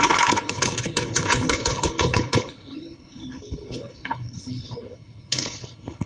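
Chopped onion, garlic cloves and green chillies tumbling from a plastic basket into a blender jar: a dense clatter, then a quick run of separate clicks as the last pieces drop, dying away about two and a half seconds in, with a few faint taps after.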